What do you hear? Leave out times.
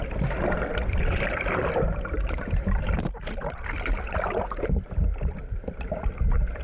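Sea water rushing and gurgling against a camera held just below the surface, with irregular splashes and a strong low rumble.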